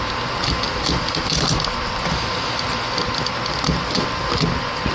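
Scattered light metallic clicks and taps as a Phillips screwdriver works small screws out of a pinball machine's coin door.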